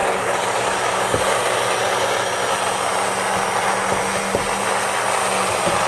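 Electric immersion hand blender running steadily in a pot of thick cooked wheat, puréeing it, with a constant motor hum and a couple of soft knocks.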